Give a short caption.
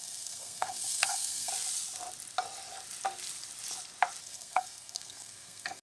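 Diced onion sizzling as it hits hot oil in a frying pan, with a few sharp scrapes and knocks as it is stirred.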